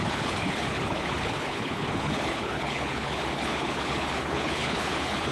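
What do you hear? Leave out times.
Wind buffeting the microphone over the rush of water from a boat moving through calm water: a steady, noisy wash with a faint low hum that comes and goes.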